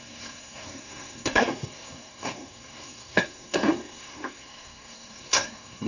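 A slotted metal spatula scraping and knocking against a metal pot about seven times, at irregular intervals, as mushrooms are stirred while they fry. A steady sizzle of frying runs underneath.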